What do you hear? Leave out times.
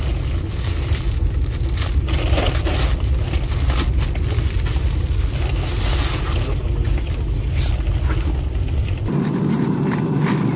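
Steady low rumble of a moving passenger train carriage, with a plastic bag crinkling and bed linen rustling as it is unpacked and unfolded.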